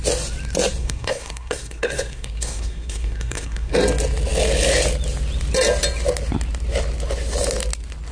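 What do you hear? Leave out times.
Hot salt being stirred and scraped around an iron kadai with a wooden spatula, the grains rattling and hissing in irregular scrapes and clicks as triangular fryums fry in it without oil. Later a wire-mesh strainer scrapes through the salt and lifts the pieces out, salt pouring back through the mesh.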